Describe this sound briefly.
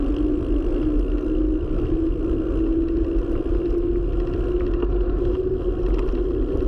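Wind rushing over the microphone of a mountain bike descending fast on asphalt. A hum from the spinning wheels slowly rises in pitch as the speed builds, with scattered clicks and rattles from bumps in the road.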